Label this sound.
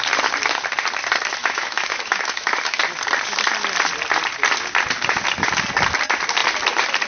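applause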